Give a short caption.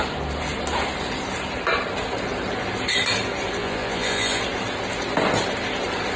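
Stir-fried chicken and vegetables sizzling steadily in a wok, with a slotted spatula stirring and knocking against the pan a few times.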